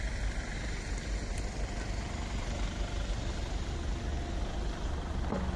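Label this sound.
outdoor ambience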